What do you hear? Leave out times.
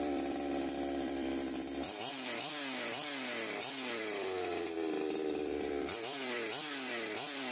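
Ported Holzfforma G372XP two-stroke chainsaw running on its first start, loud.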